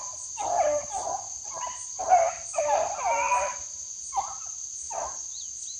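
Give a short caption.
Beagles baying in short, irregular bursts while running a rabbit's trail through the brush.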